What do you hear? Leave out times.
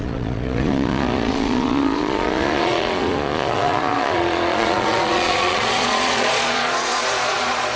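Drag car engine at the line, revved in a few quick blips, held at a steady idle.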